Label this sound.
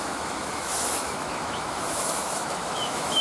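footsteps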